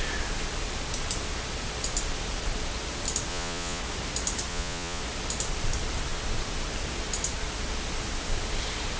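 Computer mouse clicking a few times, some clicks in quick pairs, over a steady background hiss.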